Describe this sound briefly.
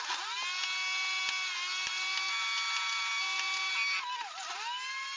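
Centrifugal juicer motor running with a high whine while apple, celery and ginger are pushed down the feed chute. Its pitch repeatedly sags and recovers as the produce loads the spinning cutter.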